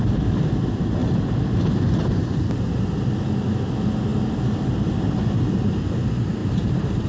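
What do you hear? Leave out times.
Steady road and engine noise inside a moving car's cabin.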